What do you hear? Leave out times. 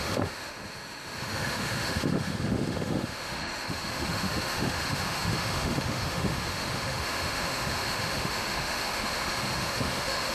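Mercedes-Benz MBE 900 7.2-litre inline-six turbo diesel of a Freightliner M2 106 crane truck idling, with a steady high whine over the engine note.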